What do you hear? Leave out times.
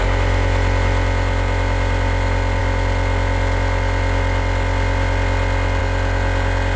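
Model twin-cylinder over-crank engine running on compressed air, its exhaust beating in a rapid, even rhythm.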